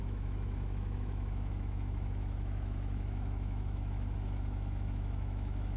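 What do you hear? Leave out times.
Tractor diesel engine running steadily, driving a Deepak multi-crop thresher at work, the engine and the thresher's machinery blending into one constant drone.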